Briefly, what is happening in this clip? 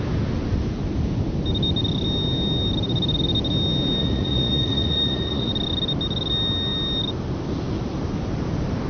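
Metal-detecting pinpointer probing a hole in the sand: two short high beeps.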